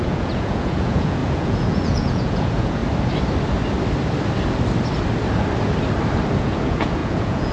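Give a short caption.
Outdoor park ambience.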